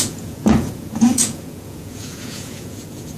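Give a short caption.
Handling noises from a reborn doll being moved on a soft blanket.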